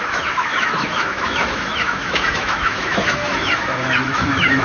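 A large flock of broiler chickens calling all at once: a dense, continuous chorus of short, falling peeps and clucks. A brief low hum joins in near the end.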